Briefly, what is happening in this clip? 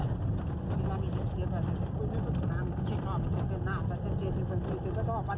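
Steady low rumble of a vehicle driving over a rough, snow-covered dirt track, heard from inside the cabin.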